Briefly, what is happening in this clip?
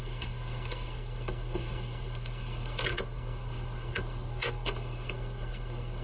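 Hand tools and wires being worked in an RV's 12-volt circuit breaker box: scattered sharp clicks and small metal taps.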